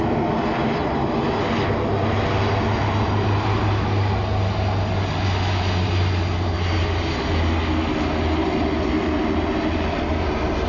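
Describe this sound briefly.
Dornier 328 twin turboprop rolling out after touchdown.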